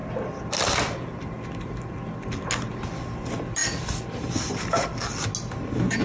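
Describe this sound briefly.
Kitchen handling noise from spreading chopped cherries over a sponge cake on parchment paper: scattered taps, clicks and short scrapes of a metal offset spatula and rustling parchment, over a low steady hum.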